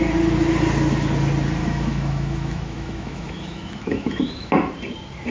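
A motor vehicle's engine hum swells and fades as it passes. Then come a few sharp clicks and knocks as the ball and strips are handled on the wooden board, with one sharp click near the end the loudest.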